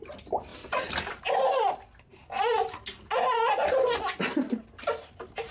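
A baby laughing in several short bursts, with brief pauses between them.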